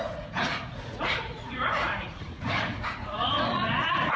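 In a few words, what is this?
dog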